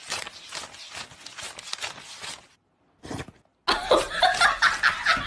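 Paper banknotes flicked and rustled in quick succession as they are counted by hand. After a short pause, a louder run of rapid, rhythmic, voice-like sounds takes over near the end.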